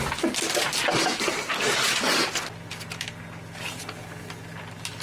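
Paper rustling and light tapping as a printed photo is handled on a wooden desk, then a quieter stretch with a low steady hum from about two and a half seconds in.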